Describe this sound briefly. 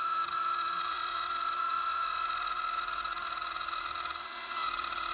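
Router spindle on a CNC machine running and cutting a groove in wood, a steady whine with several tones.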